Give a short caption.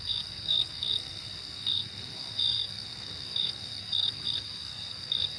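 Tropical forest insects.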